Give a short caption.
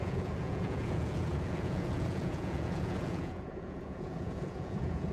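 Automatic car wash heard from inside the car's cabin: heavy spray of water on the roof and windows with a low rumble.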